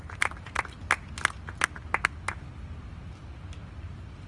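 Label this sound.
clapping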